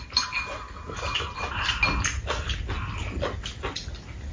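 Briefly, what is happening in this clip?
Metal spoons clicking against bowls, with slurping and chewing, as two people eat hot kimchi sujebi soup.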